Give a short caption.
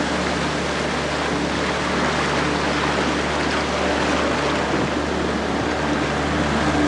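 Motorboat engine running steadily as a low hum, under the rush of fast-flowing flood water around the boat.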